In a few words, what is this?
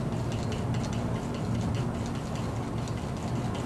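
stirring stick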